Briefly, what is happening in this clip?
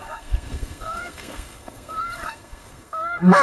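Canada geese honking: a run of short, evenly repeated honks.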